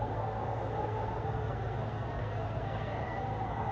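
Steady low rumble of distant engine noise, with a faint thin whine slowly rising in pitch from about halfway through.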